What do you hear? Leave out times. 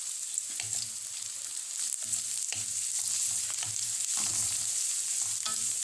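Onions and garlic sizzling steadily in hot oil in a metal wok, stirred with a spatula that scrapes and clicks against the pan.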